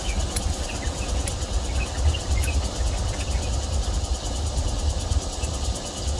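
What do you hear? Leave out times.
Outdoor ambience: a steady low rumble.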